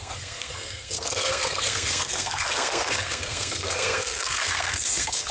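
Shallow water splashing and dripping in a few irregular bursts as fish and a wet net bag are handled, over a low wind rumble on the microphone.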